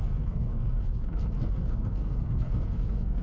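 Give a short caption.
Steady tyre and road rumble heard inside the cabin of a 2010 Toyota Prius III hybrid driving over a bumpy road, with many small knocks and rattles scattered through it.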